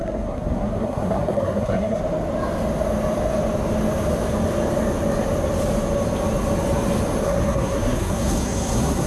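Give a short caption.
Hong Kong MTR K-Train electric multiple unit (Hyundai Rotem) pulling away into a tunnel.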